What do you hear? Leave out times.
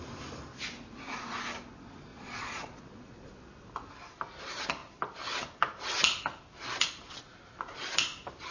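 Hand rubbing and scraping on a tooled leather holster piece.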